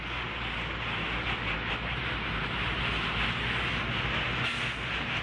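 A loud, steady rushing noise with a low hum underneath, and a short pitched sound near the end.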